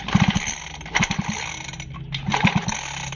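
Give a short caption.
Recoil starter of a Robin-type 411 grass cutter pulled several times in quick succession, the starter pawls clicking and the engine turning over without firing. This is a spark test with the plug out, and it shows no spark: the ignition coil has failed.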